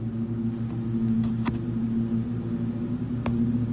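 A steady low hum with two sharp clicks, one about one and a half seconds in and a louder one near the end.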